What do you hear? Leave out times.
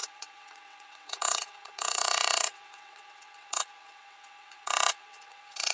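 Hand tools scraping and paring oak. First come many quick, light strokes.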